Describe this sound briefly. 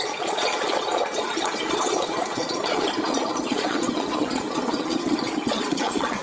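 Apple juice poured in a steady stream into a glass fermenting jug, splashing into the foaming liquid.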